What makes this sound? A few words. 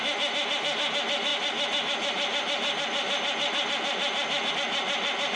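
diesel engine starter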